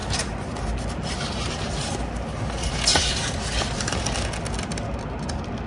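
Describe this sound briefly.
Paper handling by gloved hands: the paper documentation envelope rustling and sliding as the iPad booklet is drawn out and opened, with soft rubbing and scattered sharp paper ticks.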